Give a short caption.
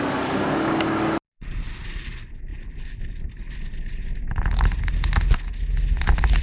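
Small motorboat's engine running at a steady speed.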